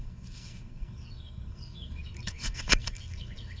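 A songbird calling: two short downward-sliding whistles, then a quick run of short chirps, about six a second. A sharp click near three seconds in is the loudest sound.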